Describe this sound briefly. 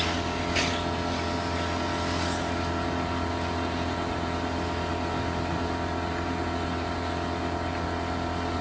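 Electric radio-controlled cars running, their motors whining up and down in pitch over a steady background hum.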